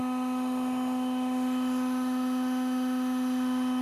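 Small handheld power tool's electric motor running flat out at a steady speed with a constant whine, drawing power from a lithium power station's pure sine wave inverter as a test load.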